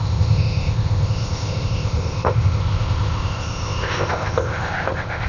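Electric M-chassis mini RC touring cars racing, with a faint high motor whine over a steady low hum. Three sharp clicks come about halfway through and twice near the end.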